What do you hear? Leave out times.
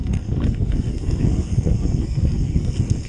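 Mountain bike descending a packed-dirt trail at speed: knobby tyres rumbling over the ground and the bike rattling and knocking over bumps, with a couple of sharp clacks from the bike.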